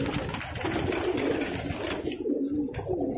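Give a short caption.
A flock of Banarsi lalband fighter pigeons cooing steadily in a loft, many birds at once.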